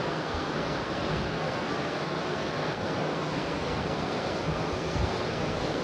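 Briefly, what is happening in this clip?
Wind buffeting the microphone and sea water rushing past a moving ferry's hull, over the ship's steady low hum.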